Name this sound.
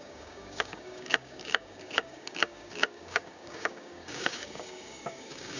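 knife chopping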